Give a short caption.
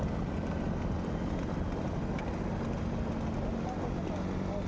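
Motorcycle engine running steadily at speed, with heavy wind rush and indistinct voices mixed in.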